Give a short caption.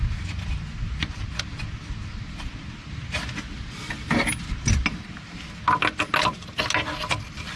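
Small sharp metallic clicks and scraping as a grease fitting (zerk) is turned in by hand on an excavator's track tension adjuster.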